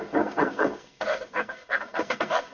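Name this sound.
scissors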